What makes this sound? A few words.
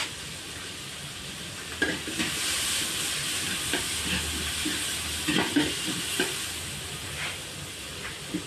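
frying food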